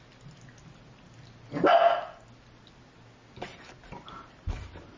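A pet dog barks once, about two seconds in: a single short bark that rises in pitch.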